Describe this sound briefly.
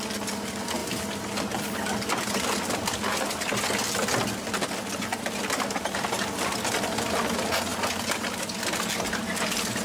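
Twin-shaft industrial shredder tearing through a car body: a steady machine hum with continuous crunching and crackling of sheet metal being ripped by the cutter shafts.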